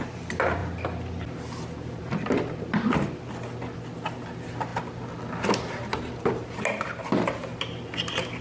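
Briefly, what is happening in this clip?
Hand-tool and plastic handling sounds under a car's hood.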